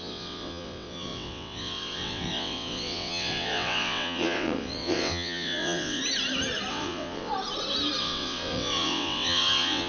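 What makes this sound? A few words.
squeaky voices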